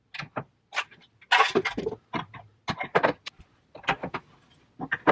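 An irregular run of small clicks, knocks and rustles from someone moving about and handling things by a bed, with a denser rustling patch about one and a half seconds in.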